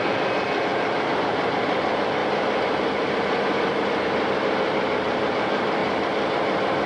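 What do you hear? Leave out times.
Diesel locomotive running steadily as it rolls slowly along the track, heard from on board: a constant engine drone mixed with the rumble of wheels on rails.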